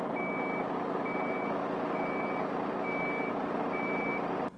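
A truck's reversing alarm beeping steadily, a single high tone about once a second, five beeps, over the steady hum of a running engine. The sound cuts off suddenly shortly before the end.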